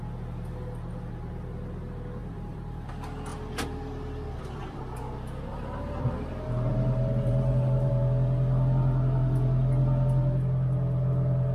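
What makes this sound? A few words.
tractor engine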